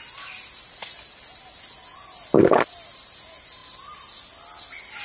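A short, dull thump about two and a half seconds in, over a steady high-pitched hiss.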